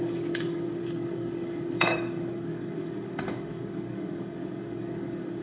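Kitchenware clinking and knocking a few times as pots and dishes are handled, the loudest knock about two seconds in, over the steady hum of a running kitchen appliance.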